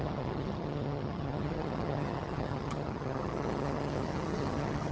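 Wind buffeting the microphone over the wash of sea waves on rocks: a steady, low rushing noise.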